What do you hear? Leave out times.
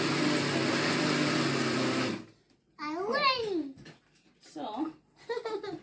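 Oster countertop blender grinding raw chicken breast chunks into a paste, run in bursts.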